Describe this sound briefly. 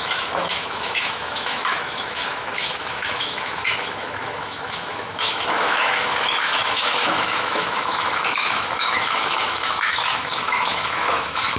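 Paneer balls deep-frying in hot oil in a kadai: a steady sizzle full of small crackles and pops.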